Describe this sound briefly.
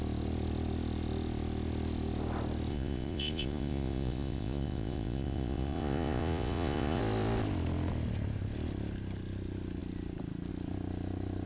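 Bashan 250 quad's single-cylinder four-stroke engine running under way.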